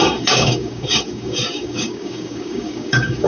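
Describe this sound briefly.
Glass lid being set on a metal cooking pot.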